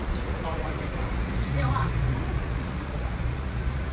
walking on the Road, Pedestrian, Traffic Sound, Motorcycle sound, Walking in the direction of the south
Binaural recordings, ( Proposal to turn up the volume )
Zoom H4n+ Soundman OKM II